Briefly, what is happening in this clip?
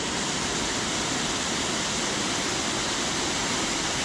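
Water pouring over a dam spillway: a steady, loud rushing.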